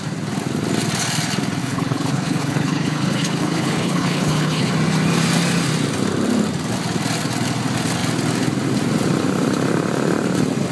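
Vehicle engines idling in stopped street traffic, a steady engine hum whose note shifts a little about six seconds in.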